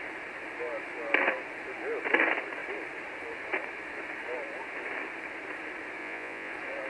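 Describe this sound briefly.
A weak single-sideband voice on the 40 m band, barely readable under steady band hiss, comes through an Icom IC-706-series transceiver's speaker in a narrow, telephone-like band.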